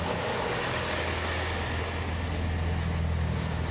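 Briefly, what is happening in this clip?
Class 166 diesel multiple unit drawing into the platform: its diesel engines hum and its wheels run on the rails, growing louder as it approaches and passes.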